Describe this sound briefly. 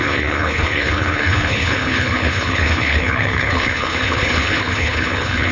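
Honda XR 250 Tornado's single-cylinder four-stroke engine running hard as the dirt bike accelerates. The engine note climbs and dips briefly a few times. Heavy wind rumble on the microphone runs underneath.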